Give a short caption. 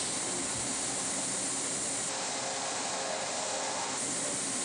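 Mazak FH-580 horizontal machining center running through a pallet change.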